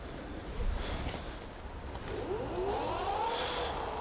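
Varun Sleeper-S e-bike's 250 W motor whining as the throttle spins the wheel up with no load, the pitch rising for about a second and then levelling off near top speed with the speed limit now unlocked.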